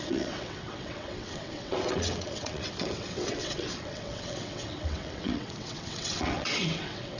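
A few brief rustling, scuffing noises: one right at the start, another about two seconds in, and the loudest about six and a half seconds in.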